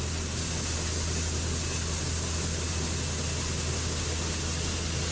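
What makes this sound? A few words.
combine harvester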